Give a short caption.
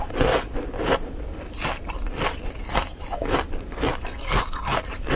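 Close-up crunching and chewing of ice coated in matcha powder: dense, irregular cracking bites.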